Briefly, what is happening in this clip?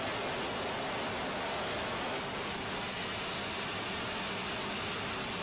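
Homemade turbocharger-based jet engine (gas turbine) running loud and steady, a dense rushing noise with a thin high turbine whine over it. The whine creeps up in pitch as the engine is throttled up toward full power, holds.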